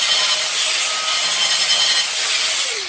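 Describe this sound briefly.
Angle grinder with a flap disc grinding on the scooter's steel frame tubing.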